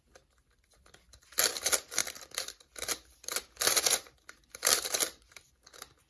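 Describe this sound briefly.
GAN Skewb plastic twisty puzzle being turned by hand.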